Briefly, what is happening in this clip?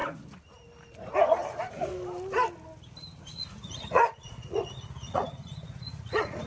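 A large pack of street dogs barking and yipping in short, overlapping calls, excited at being fed.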